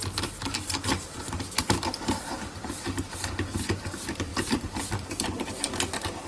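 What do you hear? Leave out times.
Small bench-tool work on a plastic model part.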